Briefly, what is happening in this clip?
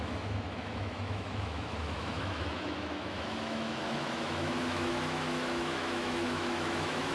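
Multi-engine modified pulling tractor's V8 engines rumbling at low throttle.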